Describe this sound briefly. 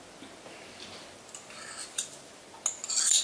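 Metal spoons clinking and scraping on plates.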